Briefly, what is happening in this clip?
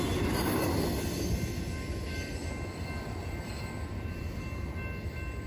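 Double-stack intermodal freight train of well cars rolling past a grade crossing.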